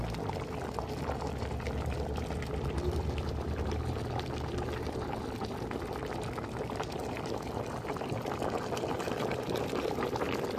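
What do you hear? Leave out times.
Hare stew with potatoes bubbling steadily in a pot at a boil, a continuous crackly bubbling.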